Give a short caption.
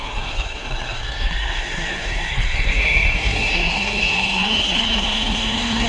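Electric Mikado Logo 700 RC helicopter spooling up.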